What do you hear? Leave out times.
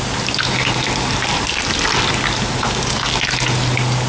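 Water from a watering can trickling onto dry potting soil in a plastic tray, heard as faint scattered crackles and drips as the mix is wetted. A low steady hum runs underneath.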